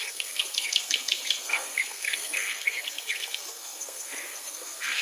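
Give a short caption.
Outdoor birdsong: many birds chirping and trilling in quick repeated notes, with a faint high insect buzz pulsing on and off.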